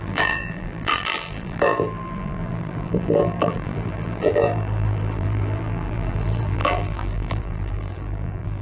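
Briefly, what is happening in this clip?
A series of sharp knocks and clinks, several with a brief ring, from a metal mixing bowl and a silicone spatula as soft bread dough is scraped out of the bowl into a plastic one.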